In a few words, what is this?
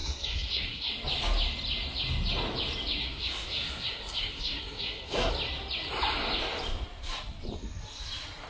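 animal chirping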